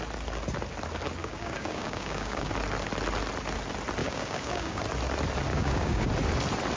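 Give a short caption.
Steady rain falling on wet paving and on the stall awning overhead.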